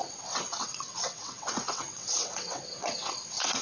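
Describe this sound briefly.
Close-up biting and chewing of raw round green eggplant, with irregular crisp crunches.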